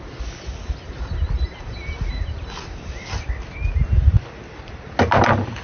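Outdoor ambience: a low rumble, a few faint bird chirps, and a brief burst of sharp knocks or crunches about five seconds in.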